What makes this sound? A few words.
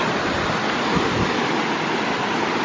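waterfall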